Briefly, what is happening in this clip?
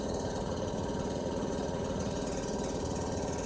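Anest Iwata Motherson CROWN 2 hp, 160-litre belt-driven air compressor running steadily, its electric motor and piston pump making a loud, rapid, even pulsing throughout.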